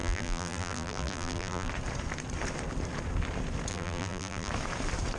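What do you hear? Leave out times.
Mountain bike descending rocky, loose singletrack: tyres crunching over gravel and stones, with a steady run of clicks and rattles from the bike over a low rumble.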